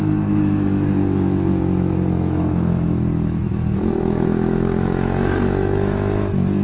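Suzuki GSX-R150's single-cylinder four-stroke engine running through a WRX GP5K1 aftermarket full-system exhaust while riding. The exhaust note shifts with the throttle about four seconds in and again shortly before the end.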